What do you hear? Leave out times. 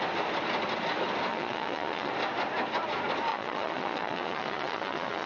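Underground coal-mine machinery running with a steady, dense mechanical clatter.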